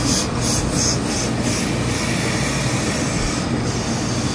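A hose-fed industrial steam iron rubbing and sliding over wool pinstripe trouser fabric. There are several quick strokes in the first second and a half, then steady pressing, with a steady low hum underneath.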